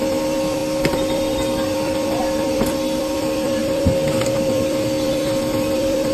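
A steady hum of two held tones that step up slightly in pitch near the end, with a few faint clicks and a light tap about three and a half seconds in.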